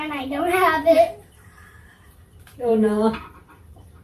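Voice sounds with no recognisable words: one vocal sound about a second and a half long at the start, and a shorter one about three seconds in.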